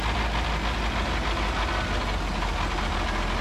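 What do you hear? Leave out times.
MTZ tractor's diesel engine running steadily, heard from inside the cab as a loud, even low rumble.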